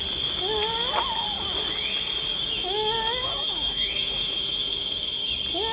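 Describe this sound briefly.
Baby macaque crying.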